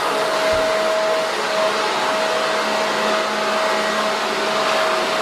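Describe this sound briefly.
Corded electric leaf blower running steadily: a rush of air with a steady whine through it, blowing out a ceiling light fixture.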